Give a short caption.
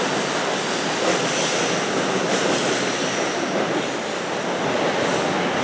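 Long intermodal stack train rolling across a steel girder bridge: a steady rumble of wheels on rail with squealing wheels.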